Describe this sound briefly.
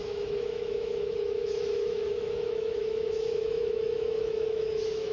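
Candy production line machinery giving a steady, loud hum that holds one pitch.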